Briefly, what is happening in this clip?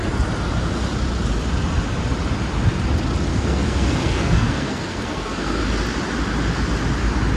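Steady hum of city road traffic, with no single vehicle standing out.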